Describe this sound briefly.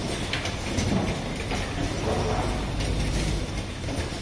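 Automatic rapid test kit assembly machine running: a steady low hum with repeated mechanical clicks and clatter as it cycles.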